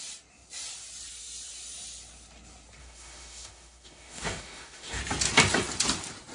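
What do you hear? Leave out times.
Steady hiss of insecticide spraying from the wand nozzle of a hand-pump compression sprayer as bedbug treatment is applied along the mattress seam and bed frame.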